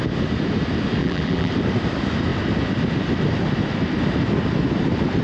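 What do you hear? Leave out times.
Motorcycle engine running at a steady pitch while riding.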